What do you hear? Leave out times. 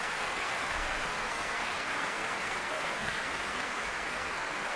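Concert hall audience applauding steadily.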